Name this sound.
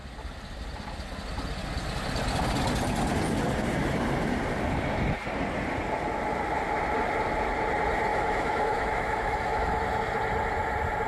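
steam locomotive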